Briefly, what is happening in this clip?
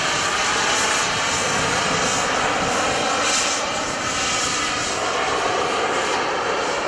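Two radio-controlled model jets' turbine engines whining as the jets fly overhead.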